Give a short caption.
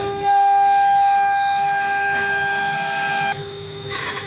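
CNC router spindle cutting a 15 mm PVC foam (plaswood) sheet: a steady high whine over cutting noise.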